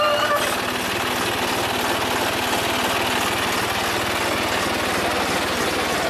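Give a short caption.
John Deere 5210 tractor's three-cylinder diesel engine running steadily.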